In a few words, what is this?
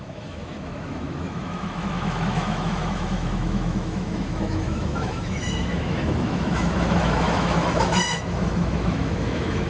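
train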